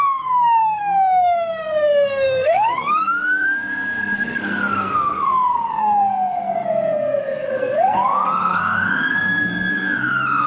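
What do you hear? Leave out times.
A fire engine's motor and road noise grow louder as it pulls out.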